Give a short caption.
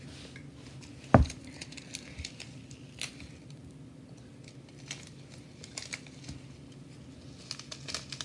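Small plastic packets crinkling faintly as they are handled.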